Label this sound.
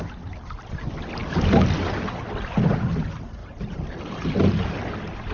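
rowboat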